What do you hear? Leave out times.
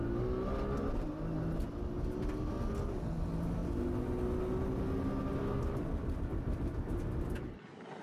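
Tuned car engines accelerating hard at full throttle through the gears, heard from inside a car: the pitch climbs and drops back at each gear change.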